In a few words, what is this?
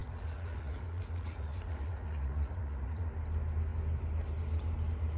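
footsteps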